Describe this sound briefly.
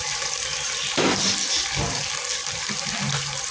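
Sliced onions and tomato sizzling in an aluminium pot on a gas burner, a steady hiss.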